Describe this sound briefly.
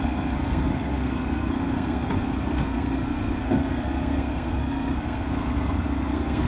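Garbage truck engine running, a Mack LR side loader.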